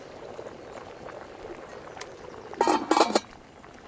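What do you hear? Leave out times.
Samovar boiling.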